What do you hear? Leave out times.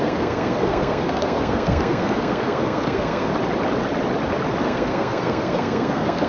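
Shallow mountain stream running over rocks.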